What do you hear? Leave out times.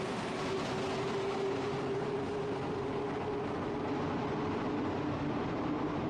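NS-93 rubber-tyred metro train pulling out of the station and accelerating away. Its motor whine rises steadily in pitch over a constant rush of running noise.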